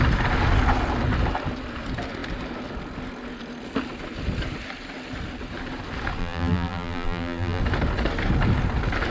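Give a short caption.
Mountain bike descending a dry dirt trail: wind rushing over the microphone and tyres rolling on loose dirt, with a couple of knocks from bumps in the trail.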